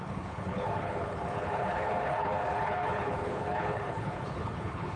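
Steam whistle of the Victorian Railways A2-class locomotive 986, blown once for about three seconds as the engine approaches, with a steady pitched tone starting about a second in and cutting off near the end.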